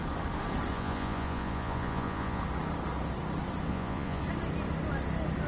椰油村, Koto island - Frogs and Traffic Sound
Frogs sound, Traffic Sound
Zoom H2n MS +XY
Lanyu Township, Taitung County, Taiwan, 30 October 2014, 07:56